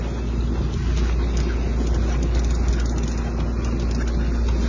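Boat engine running, a steady low drone with a faint hum, with scattered faint clicks in the middle of the stretch.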